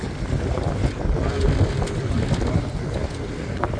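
Wind buffeting the microphone aboard a small boat at sea: a steady, gusting low rumble with a few faint clicks.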